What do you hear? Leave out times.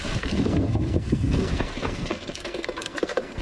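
Mountain bike ridden along a dirt trail.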